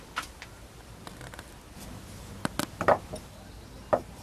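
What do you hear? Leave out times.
Objects being handled on a wooden workbench.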